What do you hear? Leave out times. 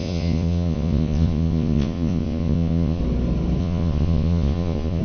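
Engine and road noise heard from inside a moving passenger vehicle's cabin.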